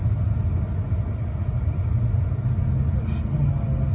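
Steady low rumble of a car cabin while stopped: an electric car sitting still, with no engine note, only low background drone from traffic and the cabin itself.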